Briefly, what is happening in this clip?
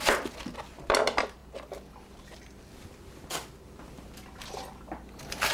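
Kitchen knife knocking and tapping against a plastic cutting board while a red cabbage is trimmed and handled: a few scattered knocks, one as the knife is set down on the board.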